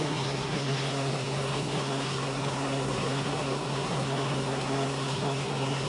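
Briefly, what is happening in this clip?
A helicopter in flight, heard from inside the cabin: a steady, loud drone of engine and rotor with a strong deep hum held at one pitch throughout.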